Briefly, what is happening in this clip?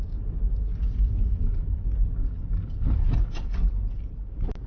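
Steady low rumble of a car driving slowly over packed, rutted snow, heard from inside the cabin.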